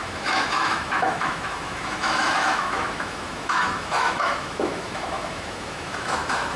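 Razor blade cutting and scraping into a cardboard milk carton: faint, irregular short clicks and scratchy cuts, with a sharper click about four seconds in.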